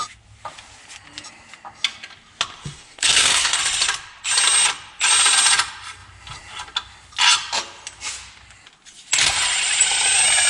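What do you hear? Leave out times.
Power tool with a 14 mm socket running in about five short bursts, each with a thin high motor whine, backing out the accessory bracket bolts. Light metal clinks come between the bursts.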